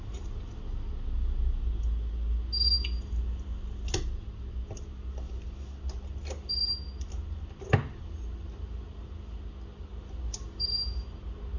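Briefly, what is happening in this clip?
Small sharp clicks and taps of tools working on a smartphone being taken apart.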